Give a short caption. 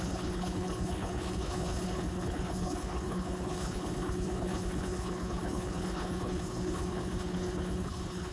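George White steam traction engine running under steam, belted to a Waterous sawmill.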